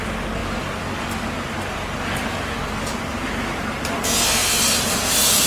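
Steady low mechanical rumble with a few light clicks; about four seconds in, a loud hiss starts and carries on.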